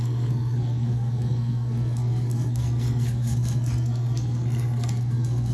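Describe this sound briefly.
Knife slicing raw chicken breast on a cutting board.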